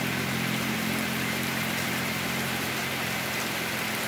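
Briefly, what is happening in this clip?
Heavy rain pouring steadily onto an asphalt road and surrounding leaves.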